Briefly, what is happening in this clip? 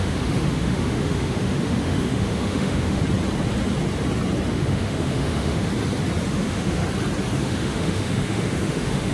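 Steady rush of water pouring from the spouts and jets into an indoor swimming pool.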